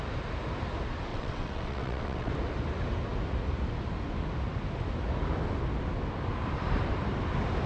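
Wind buffeting the microphone over the steady wash of ocean surf, a constant rushing noise with a low, fluttering rumble.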